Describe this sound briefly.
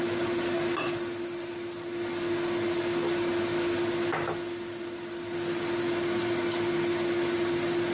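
Steady hum of a fan motor holding one tone, with a few sharp clicks.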